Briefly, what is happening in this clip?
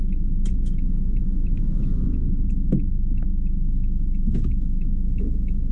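Van engine running, heard from inside the cab as a steady low rumble.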